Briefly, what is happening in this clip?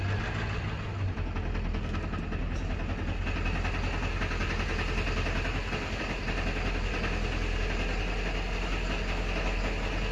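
Ford 7.3 L Powerstroke V8 turbo-diesel running at low speed, heard from inside the truck's cab as it creeps forward in gear.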